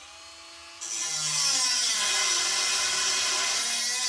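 Milwaukee 12-volt cordless 90-degree die grinder with a cut-off wheel spinning up with a rising whine, then from about a second in grinding loudly through 1-inch steel angle iron. The cutting stops suddenly just before the end, as the wheel's shank works loose from a collet that was not tightened enough.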